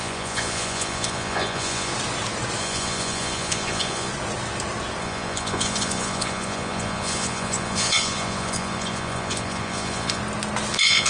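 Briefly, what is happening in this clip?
Skewered beef sizzling over charcoal on cast iron grill grates, a steady hiss with a faint low hum underneath. Several sharp metal clinks of the steel skewers against the cast iron grate break in.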